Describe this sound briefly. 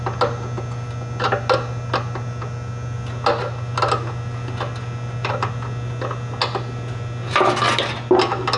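A wrench tightening the 7/16 bolt on a Troybilt tiller's clutch-cable bracket: irregular sharp metal clicks and taps.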